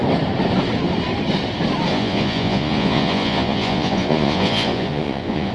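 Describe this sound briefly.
Moving train heard from inside a carriage at the window: a steady rumble and rattle of wheels running on the rails, with a few brief, sharper knocks.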